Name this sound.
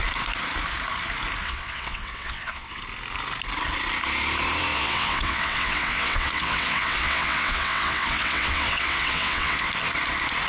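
dirt bike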